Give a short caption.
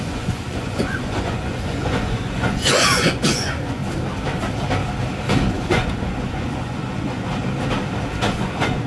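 Inside a moving heritage railway passenger coach.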